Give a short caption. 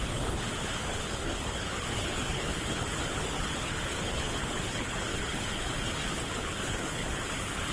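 Airflow rushing over the onboard camera of an electric radio-controlled Tiger Moth biplane in flight, with the steady hum of its electric motor and propeller.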